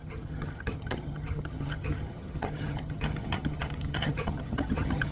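Small scattered clicks and light metal taps of a screwdriver and small parts as a screw is tightened in the receiver of a CO2 lever-action air rifle; the clicks come more often near the end.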